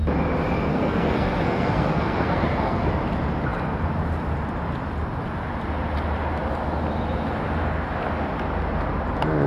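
A steady outdoor rushing noise starts abruptly and eases slightly, over a faint low hum.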